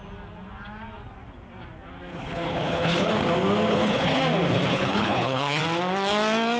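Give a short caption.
Rally car engines at high revs, their pitch climbing and dropping again and again with throttle and gear changes as the cars pass.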